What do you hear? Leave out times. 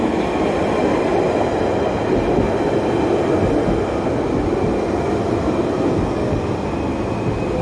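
London Underground 1992 Stock Central Line train running into the platform.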